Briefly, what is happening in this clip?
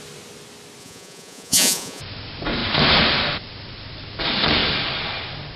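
Three sharp puffs of breath blown through a long thin pipe, used as a blowgun to shoot pieces of straw into a tomato.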